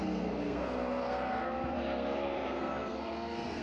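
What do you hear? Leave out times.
Several racing superbike engines running at high revs as a group of bikes passes at speed, their pitch sliding down and climbing again through the gears.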